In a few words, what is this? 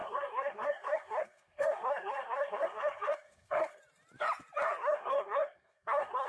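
dog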